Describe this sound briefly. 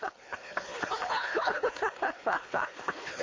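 A person laughing in quick, repeated high-pitched bursts.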